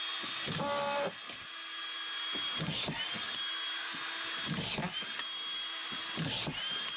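Makita autofeed drywall screwdriver running with a steady whine, with four louder bursts about two seconds apart as it is pressed in to drive collated screws. It is fitted with a PZ2 bit instead of the PH2 that the Phillips screws need, which is giving a lot of trouble.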